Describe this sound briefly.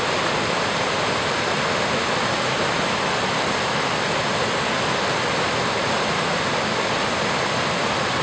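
Creek water cascading over a series of low rock ledges, a steady rush of white water.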